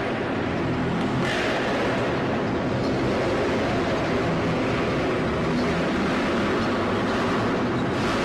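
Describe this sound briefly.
Motocross motorcycle engines running hard around a dirt track, loud throughout, with several surges of throttle as the riders go over the jumps.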